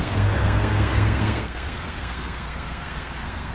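Road traffic on a wet street: a low rumble with a broad hiss that drops away suddenly under two seconds in, leaving a quieter, even hiss.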